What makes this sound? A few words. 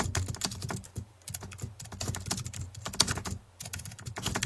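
keyboard typing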